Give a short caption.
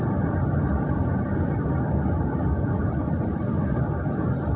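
Steady road and engine noise from inside a moving car, an even, unbroken sound that holds the same level throughout.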